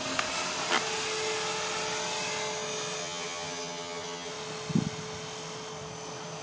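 Electric radio-controlled model helicopter in flight, its motor and rotor giving a steady, even whine that slowly fades in the second half. A short knock about four and a half seconds in.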